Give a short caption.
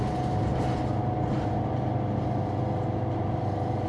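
Caterpillar C9 ACERT diesel and ZF Ecomat automatic transmission of a Neoplan AN459 articulated bus, heard from on board as it pulls away.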